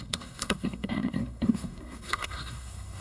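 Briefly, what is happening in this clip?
Wiring with an RCA connector being forced by hand through a rubber firewall grommet: scattered rubbing, scraping and short clicks.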